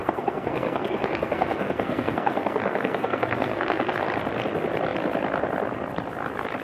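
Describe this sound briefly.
Helicopter running.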